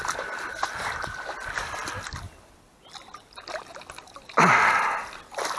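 Splashing of a carp shot with a bowfishing arrow as it is pulled through the shallow water by the line, with a louder burst of splashing about five seconds in as it is lifted out on the arrow.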